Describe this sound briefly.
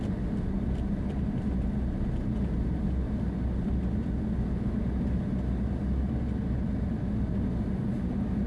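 Vehicle cabin noise while driving on snow-covered roads: a steady low engine drone with tyre and road rumble.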